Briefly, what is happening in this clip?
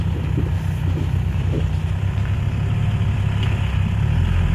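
Off-road 4x4 vehicles' engines running at low revs as they crawl down a rutted dirt track.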